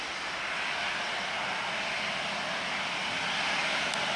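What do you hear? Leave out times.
Boeing 737-800's CFM56-7B jet engines running at taxi power as the airliner taxis by, a steady rushing hiss that grows a little louder as it comes closer.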